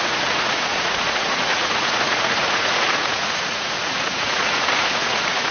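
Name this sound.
waterfall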